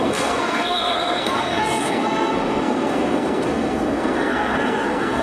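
Steady, reverberant din of an indoor futsal match in play, with players' voices and a few short, high squeaks.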